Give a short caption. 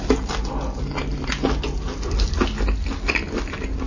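Close-miked chewing of spicy Cheetos-crusted fried chicken: wet mouth smacking with many small crackles and clicks.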